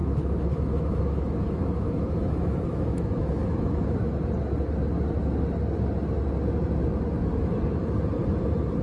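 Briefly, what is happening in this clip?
Steady cabin noise inside an Airbus A320 in cruise: a constant low roar of the engines and the airflow over the fuselage.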